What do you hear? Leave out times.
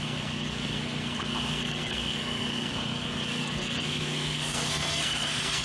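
Sawmill woodworking machinery running steadily on teak boards, a constant hum under a hiss.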